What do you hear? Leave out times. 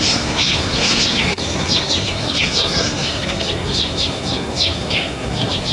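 Eurasian tree sparrows chirping.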